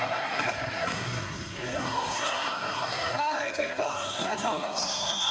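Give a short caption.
Basketball game play in a large gym hall: the ball bouncing on the court amid players' shouts and calls.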